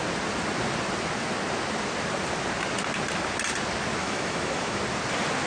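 Steady rushing of a stream flowing past, with a quick cluster of light clicks about two and a half to three and a half seconds in.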